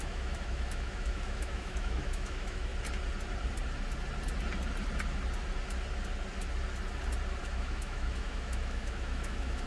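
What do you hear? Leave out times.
Hyundai Porter II's diesel engine idling, heard from inside the cab as a steady low rumble.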